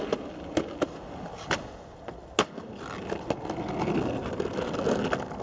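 Skateboard wheels rolling over pavement: a steady rolling rumble with scattered sharp clicks and knocks.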